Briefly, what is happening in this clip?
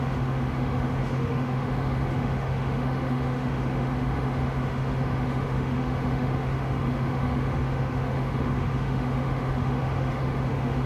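Cooling fans of an old Socket 7 PC running, a steady whirring hum with a constant low drone that does not change.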